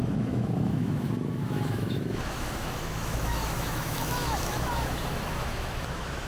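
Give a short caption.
Motorbike engines running as laden riders move along a street, a steady low engine hum over road noise.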